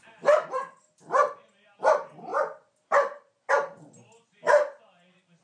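Cardigan Welsh Corgi barking about seven times in quick succession, loud and excited, at the racehorses running on the TV screen.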